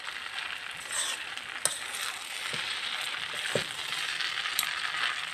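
A fork scraping and clinking against an aluminium kadai as stir-fried noodles are tossed, with a few sharp clinks over a steady hiss.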